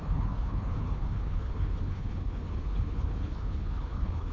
Fugang, 楊梅鎮 Taoyuan County - Hot noon
Distant thunder hit, Aircraft flying through, Train traveling through, Sony PCM D50 + Soundman OKM II
楊梅鎮 Taoyuan County, Taiwan, 14 August